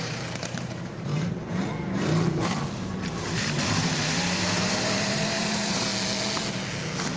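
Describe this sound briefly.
Demolition derby cars' engines running and revving up and down over a steady rumble.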